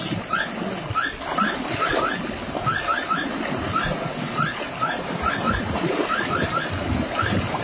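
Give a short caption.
Sea water washing and lapping around shore rocks, with a long run of short high chirps that come two or three at a time.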